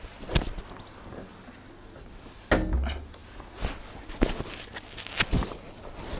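Handling noises: about six separate knocks and thuds as cooking kit is picked up and set down beside an open pressure cooker–air fryer. The loudest is a heavy thud about two and a half seconds in.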